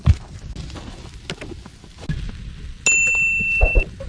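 Light clicks and knocks of handling, then, a little past halfway, a piece of metal is struck and rings with a clear high tone for about a second before it is cut short.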